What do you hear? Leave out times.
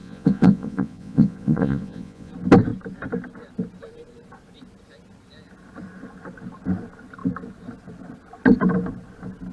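Irregular knocks and bumps on the fibreglass hull of a Laser sailing dinghy, carried through the deck, as the boat is handled and climbed into in shallow water.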